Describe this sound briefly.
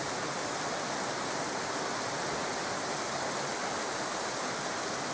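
Heavy rain pouring down in a downpour.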